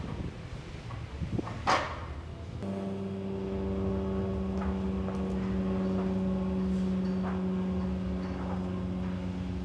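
Arm-over-arm rope pull: the rope is hauled hand over hand and a weighted sled drags across artificial turf, with a sharp knock about one and a half seconds in. About two and a half seconds in, a steady droning hum starts and carries on, louder than the pulling.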